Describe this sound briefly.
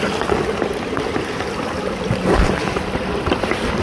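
Steady trickling of running water.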